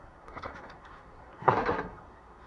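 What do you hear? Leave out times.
Metal scaffold parts being handled.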